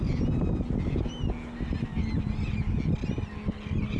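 A flock of birds calling, many short high calls overlapping throughout, over a loud low rumble and a faint steady hum.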